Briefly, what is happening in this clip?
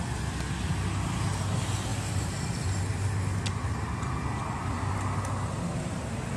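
Steady low rumble of road traffic.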